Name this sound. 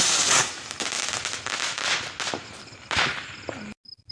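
firework rocket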